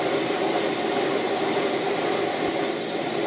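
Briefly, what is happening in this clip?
A 5-inch gauge live steam model of a GWR 14XX tank locomotive, fired by a gas burner, running on stands with its wheels spinning free. The sound is steady and even.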